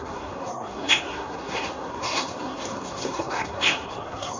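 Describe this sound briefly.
Garden birds giving short, sharp, harsh calls, many in an irregular series, over a steady outdoor background.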